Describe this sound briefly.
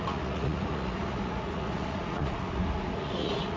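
Small objects set down on a polished stone countertop.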